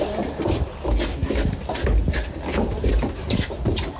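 Irregular knocks and thumps on a boat's deck, several a second, with low rumbling swells underneath.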